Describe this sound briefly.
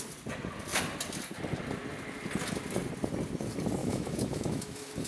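Double-wire chain link fence making machine running as it weaves wire mesh.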